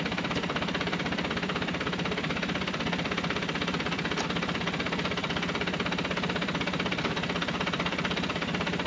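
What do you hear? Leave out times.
Truck engine idling steadily, a constant low drone with fine rapid pulsing.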